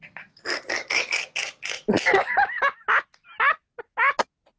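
A woman laughing hard: a quick run of short breathy bursts, then high squealing bursts that stop a little before the end.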